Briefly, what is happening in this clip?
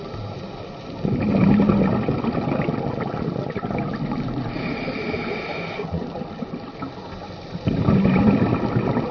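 Scuba diver breathing through a regulator: a short hiss on each inhale.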